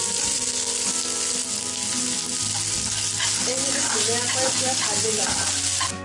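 Chopped onion sizzling in hot oil in a kadai, with a few light clicks of stirring. The sizzle drops away suddenly near the end.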